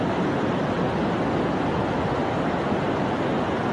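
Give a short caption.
Rushing floodwater, a steady even rush of noise.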